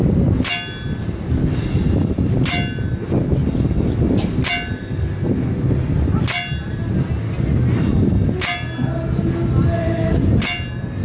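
Six .177 pellet shots from a CO2 air rifle, about two seconds apart, each a sharp crack that rings with a metallic clang as the pellet hits the target's steel backstop. A low steady murmur of background noise sits underneath.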